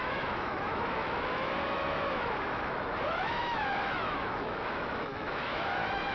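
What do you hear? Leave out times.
Racing quadcopter's EMAX RS2205 brushless motors and propellers whining, the pitch rising and falling again and again with the throttle.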